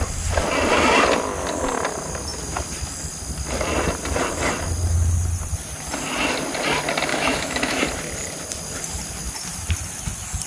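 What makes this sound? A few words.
rake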